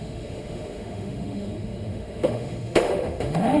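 1/10-scale radio-controlled race cars running on an indoor track, heard as a steady noisy hall ambience, with two sharp knocks about half a second apart near the middle.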